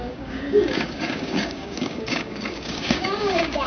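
Light metallic clinks and rattles of handbag hardware, gold chain straps and buckles, as bags are moved about on a display table. Faint voices sound in the background.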